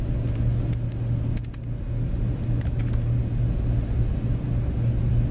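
Steady low hum over an even background hiss, with a couple of faint clicks; the noise dips out briefly near the end.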